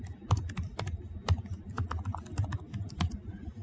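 Computer keyboard typing: a quick, uneven run of key clicks as a password is entered, starting about half a second in and stopping shortly before the end.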